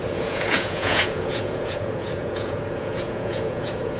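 Screwdriver scraping and turning in the pad-pin plug of a motorcycle brake caliper: two short scratchy rasps about a second in, then fainter scrapes and ticks, over a steady low hum.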